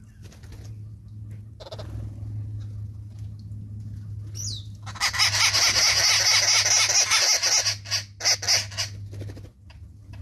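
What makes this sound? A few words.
babbler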